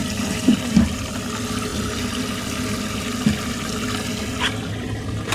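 Water running and splashing steadily in a live-bait well while its pump circulates the water, with a low hum underneath. A couple of light clicks come near the end.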